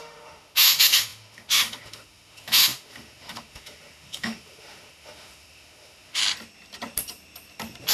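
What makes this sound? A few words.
common iora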